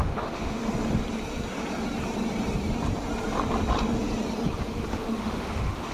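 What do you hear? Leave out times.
Wind buffeting the camera's microphone and tyres rumbling over a dirt trail while riding an electric mountain bike, with a steady low hum from the drive motor and a few short knocks and rattles from the bike.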